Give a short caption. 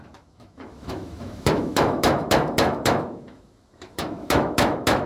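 Hammer blows on a car's sheet-metal bonnet.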